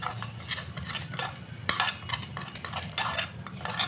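A steel spoon scraping and clinking against a metal tadka ladle, tapping the fried tempering out into a pot of dal: a quick, irregular run of metal clicks and scrapes, about three a second.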